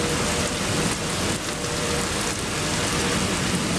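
Rain falling steadily, an even patter of drops on surfaces.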